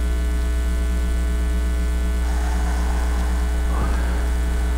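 Steady low electrical hum with a row of even overtones from the 12-volt DC gear motor rotor running slowly on its PWM speed controller as it turns the antenna mount.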